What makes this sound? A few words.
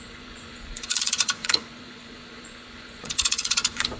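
ratchet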